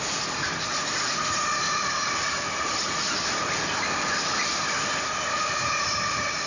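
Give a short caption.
Class 333 diesel locomotive passing with a long intermodal freight train of mostly empty container flat wagons.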